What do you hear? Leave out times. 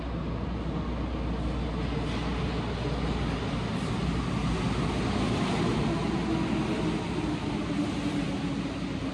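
Interior of an Alstom NS-93 rubber-tyred metro car running between stations: a steady low rumble of the running gear.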